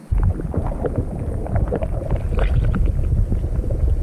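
Muffled underwater water noise picked up by an action camera dunked below the surface: a dense, rumbling slosh full of small knocks and crackles, starting suddenly a fraction of a second in.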